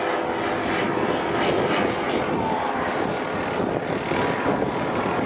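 Engines of radio-controlled model aircraft flying in formation overhead, a steady buzz with one faint falling whine as a plane passes.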